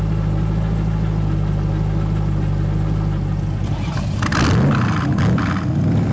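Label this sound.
motorcycle engine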